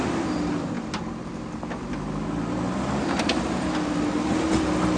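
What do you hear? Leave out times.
JCB 3DX backhoe loader's diesel engine working under load, its revs climbing and dropping back several times as the machine drives its loader bucket through loose dirt. A few sharp knocks are heard along the way.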